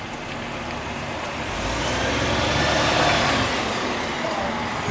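Diesel engine of a double-decker bus pulling away and passing close by, growing louder as it approaches and easing off slightly as it goes past.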